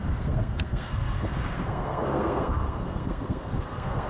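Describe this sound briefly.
Wind buffeting the microphone of a camera riding on a moving mountain bike.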